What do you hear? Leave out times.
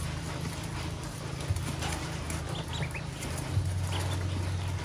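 A group of newly hatched ducklings peeping here and there while pecking grain feed from an aluminium bowl, with light taps of bills on the metal. A steady low rumble runs underneath.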